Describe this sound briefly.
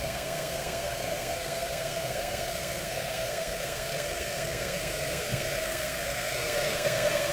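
Liquid nitrogen hissing as it boils off in a copper LN2 pot while it is poured down toward full pot, growing gradually louder.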